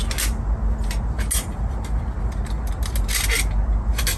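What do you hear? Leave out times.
Metal plates of a folding Bushbox pocket stove clicking and clinking as it is unfolded and snapped together, about half a dozen sharp metallic clicks. A steady low rumble runs underneath.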